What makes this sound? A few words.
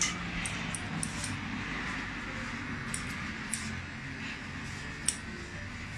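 scissors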